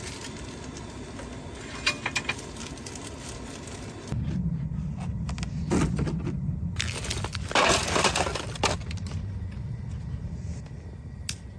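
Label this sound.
charcoal briquettes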